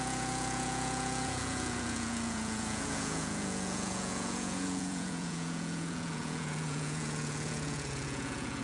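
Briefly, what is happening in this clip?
Harbor Freight Predator 212cc single-cylinder engine on a wood chipper-shredder, running on a newly fitted replacement carburetor.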